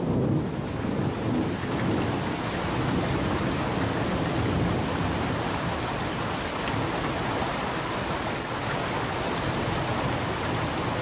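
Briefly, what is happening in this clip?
Heavy rain pouring steadily in a thunderstorm.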